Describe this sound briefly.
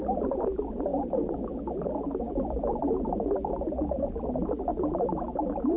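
Underwater ambience of steady, dense bubbling, with a low rumble beneath.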